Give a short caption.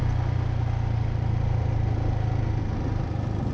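Yamaha motorcycle engine running steadily while riding along a dirt road.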